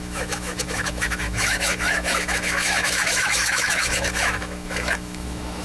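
Scratchy rubbing of a fine-tip glue bottle being drawn across cardstock as it lays lines of Art Glitter Glue, from about one and a half seconds in until about four and a half seconds. A single sharp knock comes near the end.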